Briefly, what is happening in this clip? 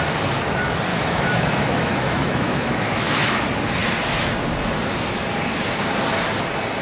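A Boeing 767-300's twin turbofan engines at takeoff power as the airliner lifts off and climbs away: a loud, steady jet roar with a high whine that slowly drops in pitch, the whole sound fading gradually.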